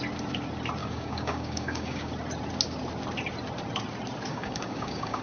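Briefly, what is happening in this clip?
Raindrops falling into still pond water.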